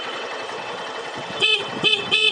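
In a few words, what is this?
motorcycle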